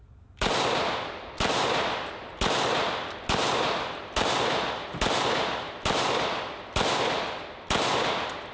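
Nine 9mm shots from a Glock 17 pistol in a Micro Conversion Kit carbine chassis, fired at a steady pace of about one a second. Each crack rings out and dies away before the next.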